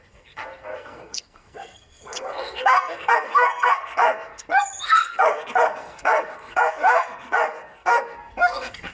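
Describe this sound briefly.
Dog barking repeatedly.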